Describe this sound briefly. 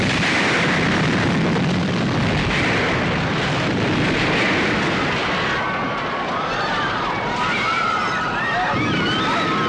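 Film soundtrack of a large explosion and a long, dense rumbling roar of fire.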